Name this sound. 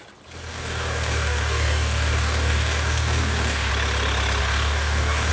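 tractor engine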